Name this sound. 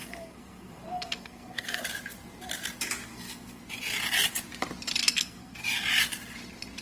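vegetable peeler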